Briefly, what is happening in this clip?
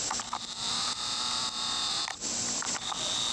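Handling noise from a handheld camera.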